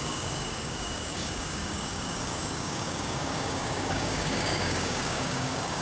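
Low, steady outdoor street noise of road traffic, swelling slightly about three and a half to four and a half seconds in.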